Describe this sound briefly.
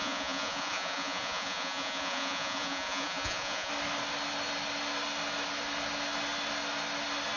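Steady fan-like drone with a constant low hum, running evenly throughout. A few small sharp clicks of metal tools on phone parts stand out above it.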